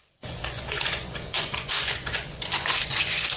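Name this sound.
paper sachet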